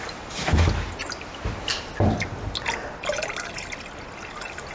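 Seawater being swirled and poured off a bowl of seagrass seed and debris into a bucket, with two louder splashes about one and two seconds in, followed by small drips and trickles. This is seed panning: the muck and floating, non-viable seeds wash out while the heavier viable seeds stay in the bowl.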